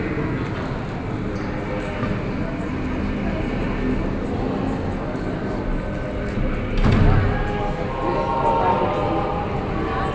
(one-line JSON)
{"title": "Marienplatz, Munich, Germany - soundwalk", "date": "2014-05-11 12:14:00", "description": "walking in the plaza", "latitude": "48.14", "longitude": "11.58", "altitude": "524", "timezone": "Europe/Berlin"}